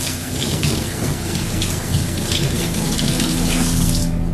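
Kitchen tap running into a stainless steel sink, then shut off about four seconds in.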